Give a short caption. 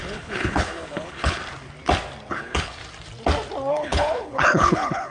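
An axe chopping into a tree trunk.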